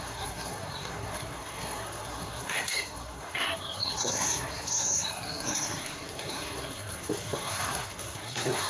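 Chickpea curry simmering and bubbling in a frying pan while a wooden spatula stirs it. The spatula knocks sharply against the pan a few times.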